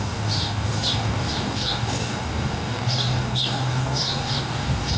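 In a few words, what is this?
bird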